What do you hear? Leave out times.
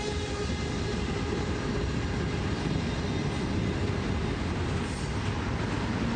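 Freight cars of a long freight train rolling steadily past close by: loud, even rumble and rattle of steel wheels on the rails.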